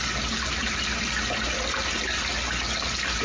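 Two steaks sizzling steadily in a hot frying pan, crowded in together.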